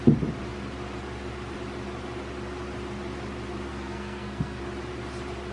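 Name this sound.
tool knocks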